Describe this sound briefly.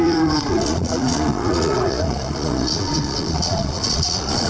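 Many cattle lowing, with overlapping moos from several animals one after another, each call rising and falling in pitch.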